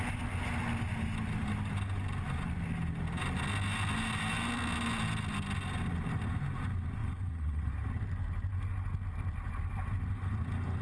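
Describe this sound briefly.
Motorcycle engine running at road speed.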